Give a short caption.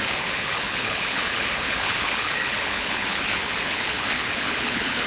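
Several Märklin HO model trains running together on three-rail track: a steady whirring, rolling noise of small motors and wheels on the rails.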